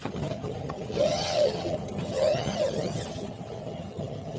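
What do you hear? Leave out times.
Red corded electric drill driving screws into plywood drawers in several short bursts, its motor pitch rising and falling with each one, over a steady hum.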